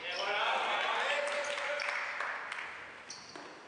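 Dodgeball players shouting and calling out over one another in a reverberant sports hall, with a few sharp knocks of a ball on the hard court in the second half.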